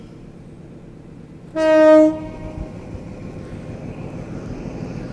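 XPT train's horn sounding one short blast, about half a second long, over a low train rumble that slowly grows louder.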